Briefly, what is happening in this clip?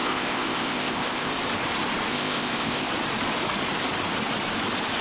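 Steady rushing of a small stream running over a stony bed.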